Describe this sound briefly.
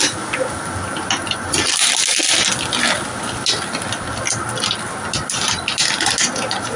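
Milk being poured from a carton into a steel cooking pot.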